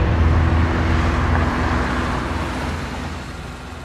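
A car engine running with tyre and road noise, loud at first and fading steadily over about three seconds.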